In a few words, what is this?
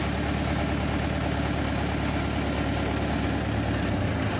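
engine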